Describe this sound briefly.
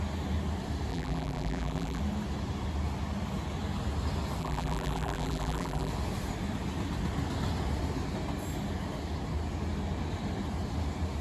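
CSX freight train's cars, mostly autoracks, rolling steadily past, their wheels rumbling on the rails.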